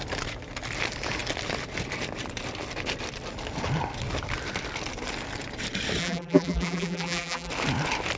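Aluminium foil crinkling and crackling continuously as it is rolled and pressed snugly around a sandwich.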